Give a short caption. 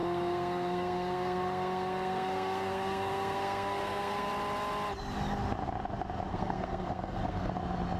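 Ferrari F40's twin-turbo V8 under full throttle.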